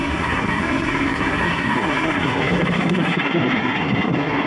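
ŁKA Impuls 2 (36WEd) electric multiple unit running along the station tracks, a steady electric hum that stops about halfway through. In the second half, low gusty rumbling from wind on the microphone takes over.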